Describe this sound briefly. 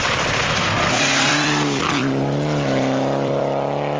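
Rally cars, among them a Volvo saloon and a Škoda Fabia, passing flat out on a gravel stage. The engines rev high and drop back again and again with each gear change and lift, mixed with the hiss of tyres on loose gravel.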